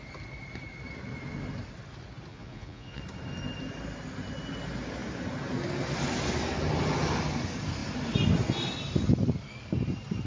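Road and traffic noise heard from inside a moving vehicle, growing louder toward the middle, with a few loud low thumps near the end.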